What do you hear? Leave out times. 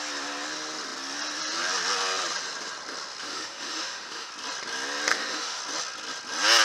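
Dirt bike engine running on a trail ride, its pitch rising and falling constantly with the throttle.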